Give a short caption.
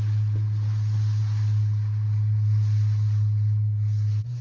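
A boat's motor droning in a steady low hum under a wash of wind and sea noise.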